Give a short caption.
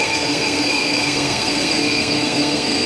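Running cast stretch film extrusion line: its electric drive motors and gearboxes give a steady mechanical hum and hiss, with several steady whining tones over it.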